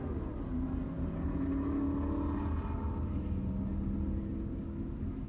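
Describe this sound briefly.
Steady low rumble of car engines idling in drag-racing pits.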